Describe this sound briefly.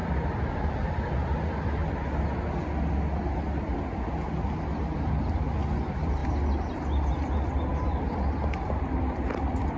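Steady low drone of distant highway traffic, with faint bird chirps a couple of times.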